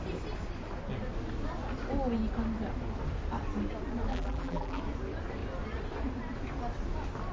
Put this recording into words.
walk through garden just before closing time, steps, stones, waters, passers-by, birds